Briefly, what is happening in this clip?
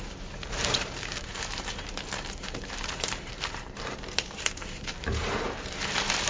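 Crushed yellow gym chalk pebbles and powder squeezed and rubbed between bare hands: a continuous soft crunching and crackling, with a few sharper crunches here and there.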